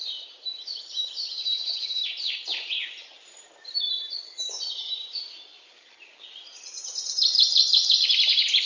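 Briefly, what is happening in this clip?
A songbird singing high, warbling phrases with quick falling notes, a short lull.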